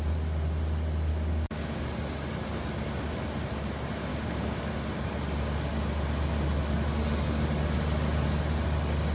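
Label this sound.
airplane engine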